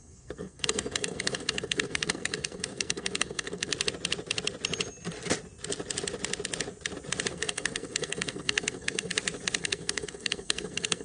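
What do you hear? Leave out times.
1960s Torpedo 18B portable manual typewriter being typed on fast: a rapid stream of key and typebar strikes.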